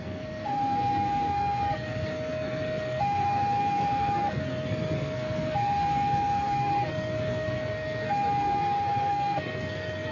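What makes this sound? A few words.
crossing alarm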